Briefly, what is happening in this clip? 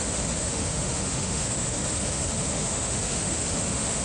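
Heavy ocean surf breaking over coastal rocks and surging through them.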